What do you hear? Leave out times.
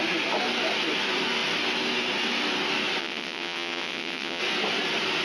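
Steady whirring machine noise: a motor's hum under an airy hiss.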